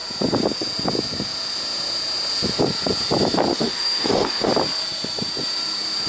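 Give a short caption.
E-sky Belt-CP electric RC helicopter with wooden rotor blades flying overhead, its motor and rotors giving a steady high whine.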